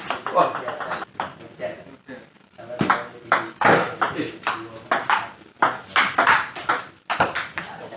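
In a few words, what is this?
ping-pong ball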